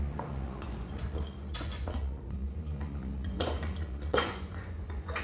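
Aluminium motorcycle engine crankcase halves and metal parts being handled and set down. About six irregular metal clinks and knocks ring out over a few seconds.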